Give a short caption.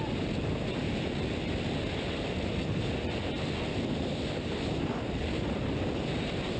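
Wind rushing over a helmet-mounted camera's microphone in skydiving freefall: a loud, steady roar of noise.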